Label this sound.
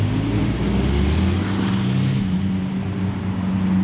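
car engine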